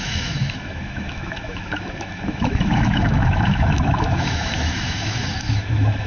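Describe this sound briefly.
Scuba diver breathing through a regulator underwater.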